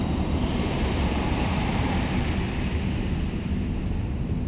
Charleroi, Belgium - Industrial soundscape
Industrial soundscape near the Thy-Marcinelle wire-drawing plant, a worker moving an enormous overhead crane, and charging rolls of steel into an empty boat.
15 August 2018, ~10:00